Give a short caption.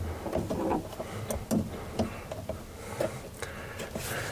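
Scattered small metallic clicks and knocks of hands working the cable lug and nut on a battery terminal.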